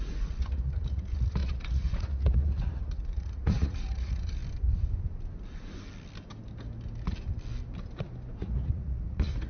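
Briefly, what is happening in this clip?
Trials bike ridden slowly over paving: the rear freehub ratchet buzzes in short bursts while the rider coasts, with a few sharp clicks and knocks from the bike.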